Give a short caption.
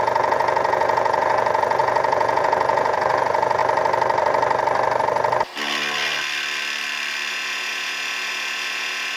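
Clicks and knocks as a large 2-flute end mill is fitted into the collet of a Tree vertical milling machine.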